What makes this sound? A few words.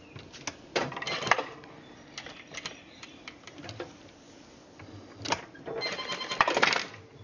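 fabric handling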